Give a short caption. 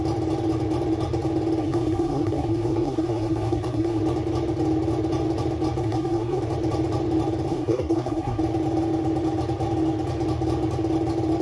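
2000 Johnson 50 hp outboard engine running steadily at idle.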